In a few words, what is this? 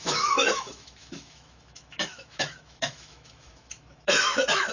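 cough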